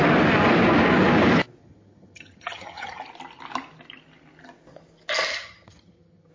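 A loud, steady arena din cuts off abruptly about one and a half seconds in. Then comes the quieter, uneven trickle of milk being poured into a glass, and a short, louder sound near the end.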